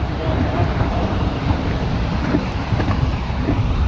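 Wind buffeting a body-worn camera microphone, heard as a steady low rumble, with faint talk in the background.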